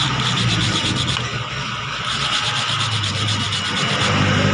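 Hand steel wire brush scrubbing rust off a motorcycle disc-brake caliper part in rapid back-and-forth scratchy strokes, in two runs with a short pause between.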